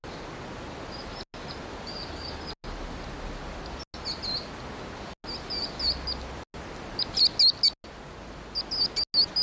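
A baby hedgehog making high-pitched chirping squeaks in short runs, faint at first and loudest in two quick clusters near the end, over a steady hiss.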